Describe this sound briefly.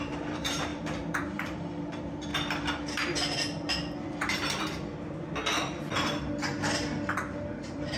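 Metal ladles knocking and scraping against a large kazan, and porcelain soup bowls and saucers clinking as they are filled and set out on a metal tray: frequent short clinks and clatter over a steady low hum.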